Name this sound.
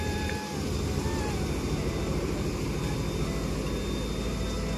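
engine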